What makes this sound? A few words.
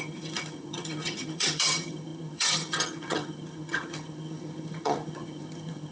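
screwdriver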